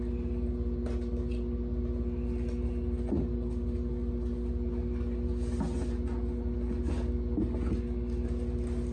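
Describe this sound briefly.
Cardboard packaging of a Rode Wireless GO II handled by hand.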